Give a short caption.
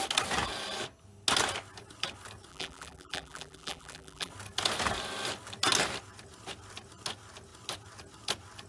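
Printer printing pages.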